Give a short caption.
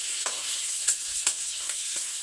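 Chopped onions and green chillies sizzling in hot oil in a kadhai, stirred with a spatula that scrapes and clicks irregularly against the pan.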